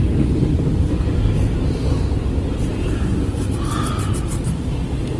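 Steady low rumble of a CSX intermodal freight train rolling through a grade crossing, heard from inside a car, with a short run of light clicks about four seconds in.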